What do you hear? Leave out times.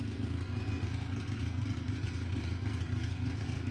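1981 Yamaha XJ650 Maxim's air-cooled inline-four engine running steadily at idle.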